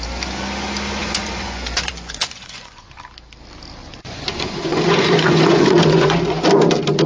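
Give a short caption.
A car tyre rolling slowly over hard plastic toys and a hard plastic bottle on asphalt, crushing them with sharp cracks and crunching. Between the crushes the car's engine hums, its pitch rising and falling as the car creeps forward.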